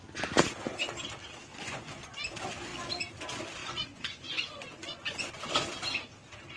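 Society finches fluttering and flapping inside a small wire cage as a hand reaches in to catch a fledgling, with light knocks and clicks from the cage and faint high chirps.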